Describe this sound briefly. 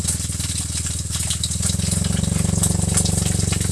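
Cooking oil sizzling and crackling in a wok over a gas stove, with many small pops throughout, over a steady low hum.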